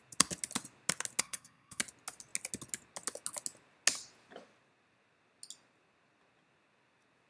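Computer keyboard and mouse clicking: a quick, irregular run of clicks over the first half, then a few single clicks.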